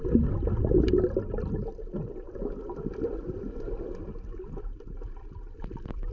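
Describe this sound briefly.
Muffled water churning and gurgling around a camera held underwater while snorkelling, with a few sharp knocks.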